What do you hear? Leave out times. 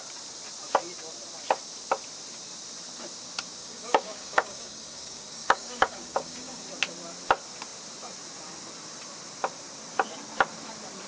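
A knife chopping fresh fruit on a cutting board: sharp knocks at irregular spacing, often in quick pairs, about seventeen in all. A steady high-pitched hiss runs under them.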